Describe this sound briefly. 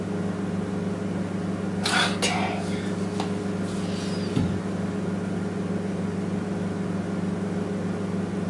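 A steady low electrical hum, with a few short rustling noises over it.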